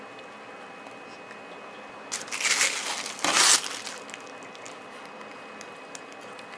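Plastic packaging crinkling as it is handled, in two short bursts a little over a second apart, while frozen cut rice cakes are taken out.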